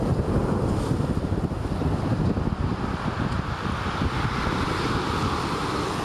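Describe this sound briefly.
Strong wind buffeting the microphone over surf breaking and washing up a shingle beach.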